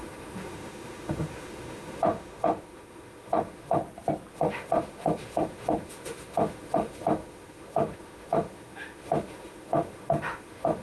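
Wide-bladed kitchen knife slicing a zucchini on a wooden cutting board: a quick, even run of sharp knocks on the board, about three a second, starting nearly two seconds in.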